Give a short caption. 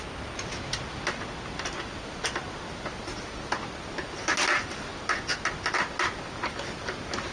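Metal mounting frame of a window air conditioner being handled, with scattered clicks and taps.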